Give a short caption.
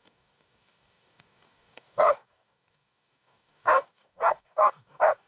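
Groenendael (Belgian Shepherd) barking in play at another dog that is guarding a toy. One bark opens.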